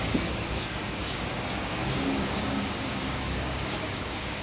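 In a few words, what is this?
bird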